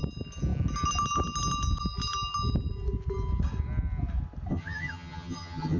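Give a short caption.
Bells on a flock of sheep and goats clanging and ringing irregularly as the animals move, with a few bleats. A constant low rumbling noise runs underneath.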